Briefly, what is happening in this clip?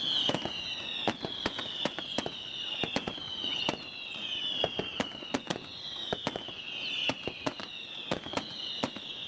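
Aerial fireworks display: a rapid, uneven string of sharp shell bangs.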